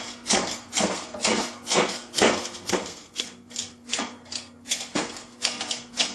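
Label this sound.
hydraulic press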